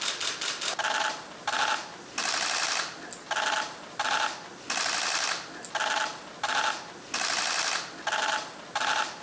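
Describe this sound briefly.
Many press cameras' shutters firing in rapid bursts of overlapping clicks, with short gaps between bursts.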